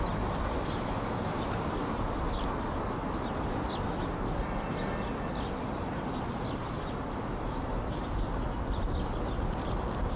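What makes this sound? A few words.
traffic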